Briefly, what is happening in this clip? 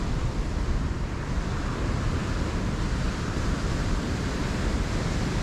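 Ocean surf washing on a sandy beach, with wind rumbling steadily on the microphone.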